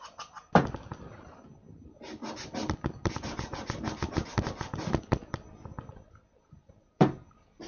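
Hand sanding of a white-painted MDF box with a small piece of 220-grit sandpaper, knocking down the fibres that the paint raised. It sounds as rapid back-and-forth rubbing strokes in runs, the longest in the middle, with a sharp knock about half a second in and another near the end.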